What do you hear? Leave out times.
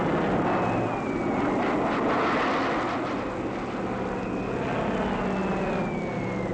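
Air-raid siren wailing in slow swells, its pitch rising and falling.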